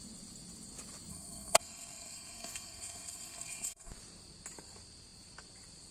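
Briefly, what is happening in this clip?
Crickets chirring steadily at night.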